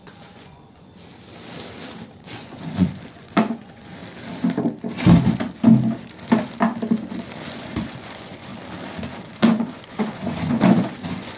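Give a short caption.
Thin plastic carrier bag crinkling and vegetable peels rustling as they are tipped and pushed by hand into a plastic bin, with irregular knocks.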